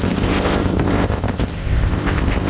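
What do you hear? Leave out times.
Heavy wind buffeting on a bike-mounted action camera's microphone over the low rumble of a Harley-Davidson Street Glide ST's V-twin at riding speed.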